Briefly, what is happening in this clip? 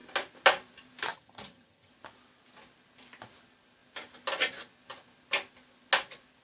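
Screwdriver turning a screw into the back of an HP ProLiant Gen8 MicroServer's metal case to hold the lid on: irregular bursts of small metallic clicks and ticks.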